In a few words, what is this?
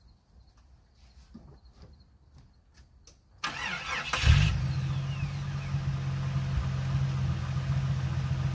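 car engine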